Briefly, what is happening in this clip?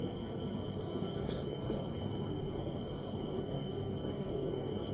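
Steady, high-pitched chorus of forest insects, droning without a break.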